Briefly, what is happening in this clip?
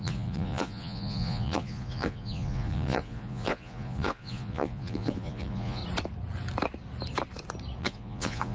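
Stihl hatchet chopping green cherry wood, roughing out a spoon blank.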